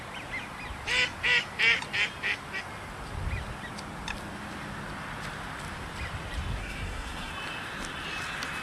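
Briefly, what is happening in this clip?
Ducks quacking.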